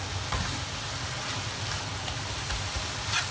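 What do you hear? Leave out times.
Spring-roll filling of minced pork, bean sprouts and carrot sizzling steadily in a hot wok as it is stir-fried with a spoon and tongs. A few sharp clinks of the utensils against the pan.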